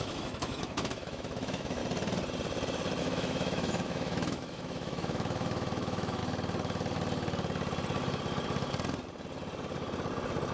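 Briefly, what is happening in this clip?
Go-kart's small single-cylinder engine running steadily, its pitch wavering slightly.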